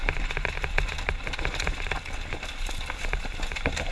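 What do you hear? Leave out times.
Beta 300 RR two-stroke enduro dirt bike riding up a loose rocky trail: a steady low rumble under a dense, continuous clatter of sharp clicks from stones and the bike rattling over the rocks.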